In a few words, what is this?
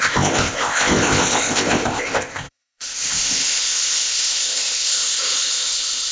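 running water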